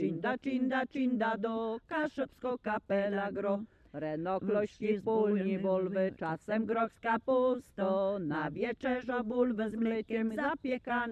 Loryniec - Piosenka Czindo-czindo
Nagrania z badań w ramach projektu : "Dźwiękohistorie. Badania nad pamięcią dźwiękową Kaszubów".